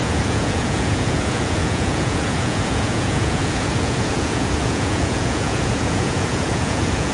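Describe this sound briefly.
Water falling over the crest of a low weir and splashing into white foam below: a loud, steady, even rush with no breaks or changes.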